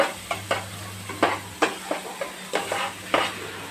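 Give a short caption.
A steel spoon stirring and scraping a frying onion-ginger-garlic masala paste around a nonstick pan, with irregular scrapes and taps of the spoon on the pan over a light sizzle of the spiced paste cooking in oil.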